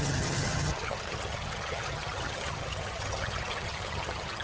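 A loud low rumble with hiss cuts off abruptly about a second in, giving way to the steady rushing of fast-flowing floodwater.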